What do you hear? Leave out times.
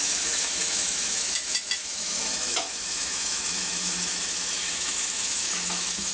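Chopped garlic and green chilli sizzling in hot oil in a small ladle: a steady high hiss. A spoon stirs through it.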